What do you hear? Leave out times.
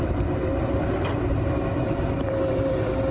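Cat 312B hydraulic excavator's diesel engine running steadily under load while it dumps soil into a dump truck and swings back.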